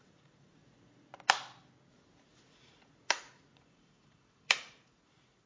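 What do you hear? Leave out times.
Plastic retaining clips of an ASUS Vivobook Go 12 laptop's bottom cover snapping into place one by one as the cover is pressed down around its edge.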